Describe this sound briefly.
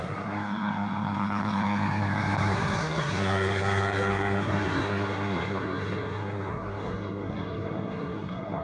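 Dragonfly ultralight tug plane's engine and propeller droning steadily.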